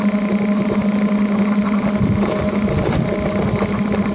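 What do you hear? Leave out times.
A steady low hum held at one pitch, like a running motor, with faint clicks and ticks scattered through it.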